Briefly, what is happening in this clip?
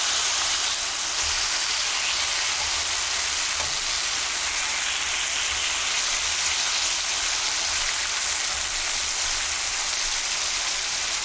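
Thin slices of wagyu beef sizzling in beef fat with sugar and soy sauce in an iron wok.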